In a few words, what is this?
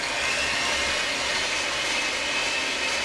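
hand mixer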